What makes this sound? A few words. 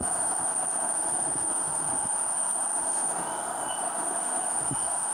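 insects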